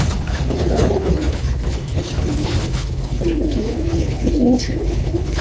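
Homing pigeons cooing in their loft, several low, warbling coos overlapping one after another, with a brief rustle near the end.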